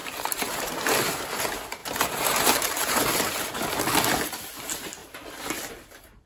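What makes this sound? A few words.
packing paper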